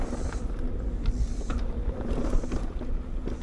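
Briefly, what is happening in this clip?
Mountain bike rolling along a dirt singletrack trail: steady tyre noise with many small clicks and knocks of rattling parts, and wind rumbling on the microphone.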